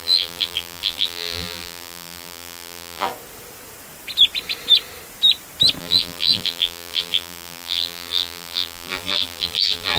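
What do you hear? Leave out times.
Freshly hatched ducklings peeping.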